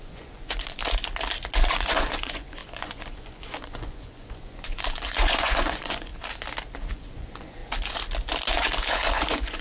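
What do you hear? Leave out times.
Foil trading-card packs crinkling and tearing as they are opened by hand, with cards rustling and sliding against each other.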